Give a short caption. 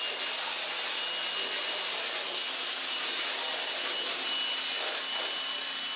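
Pressure washer running, its spray blasting ink and emulsion off a screen-printing screen.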